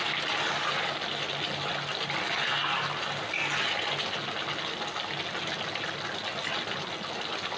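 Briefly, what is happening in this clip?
Thick tomato gravy simmering in a kadhai while a metal ladle turns whole baby brinjals over in it: a steady low bubbling with soft wet stirring.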